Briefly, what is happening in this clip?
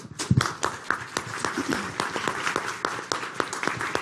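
Audience applauding.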